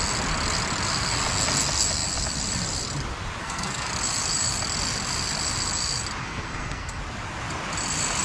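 Steady surf and wind noise on the beach, with a thin high whine that runs most of the time but stops twice, briefly about a third of the way in and again for about a second and a half before the end.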